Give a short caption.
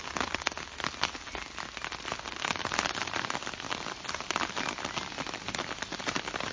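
Rain falling on an umbrella held overhead: a dense, even hiss with many sharp hits of single drops.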